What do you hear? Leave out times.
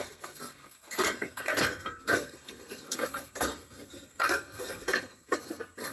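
Hollow fired-clay bricks clacking against one another as they are unloaded by hand from a truck and stacked.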